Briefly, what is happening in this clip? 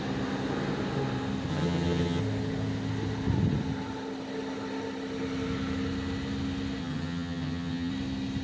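Steady low mechanical hum.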